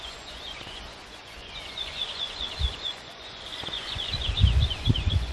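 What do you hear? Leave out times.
Songbirds singing faintly.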